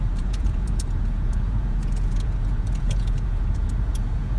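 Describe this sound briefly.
Car idling, heard from inside the cabin as a steady low rumble.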